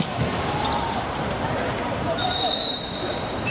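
A football kicked hard on an outdoor court, one sharp thud just after the start, over shouts from players and onlookers. A steady high-pitched tone comes in a little past halfway and holds until just before the end.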